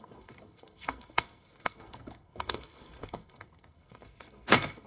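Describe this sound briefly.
Dull thunks and knocks of a Mercedes-Benz W204 rear door trim panel being pushed and pressed onto the door, about a dozen at uneven intervals.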